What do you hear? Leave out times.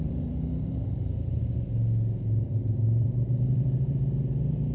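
ATV engine running loud and close under constantly changing throttle, its pitch rising and falling repeatedly as the machine climbs and picks its way along a rough trail.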